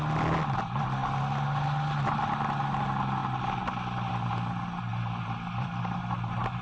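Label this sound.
motorcycle engine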